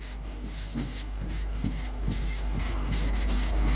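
Pen strokes scratching across an interactive whiteboard as a word is handwritten, several short strokes a second. Under them runs a low steady electrical hum.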